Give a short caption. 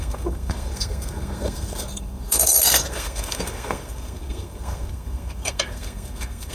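Scattered light metallic clinks and ticks of hand tools and brake parts as a front brake caliper is refitted by hand.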